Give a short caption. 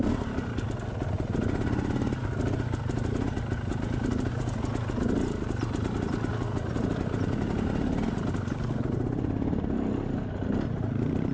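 Motorcycle engine running continuously while being ridden.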